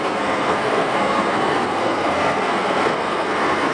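Aircraft cabin noise in flight: a steady, even rush of engine and airflow noise.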